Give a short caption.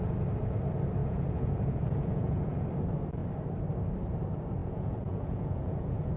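Kenworth W900L semi truck driving at highway speed.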